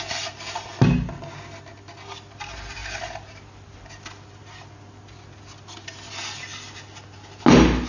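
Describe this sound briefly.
Handheld rotary tool cutting an MDF speaker enclosure: its motor whine sags in pitch as the bit bites in, wavers.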